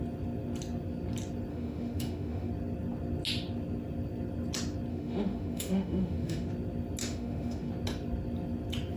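Eating by hand: scattered wet mouth and lip clicks while chewing seafood, with one sharp click about three and a half seconds in and a brief low vocal murmur near the middle, over a steady low hum.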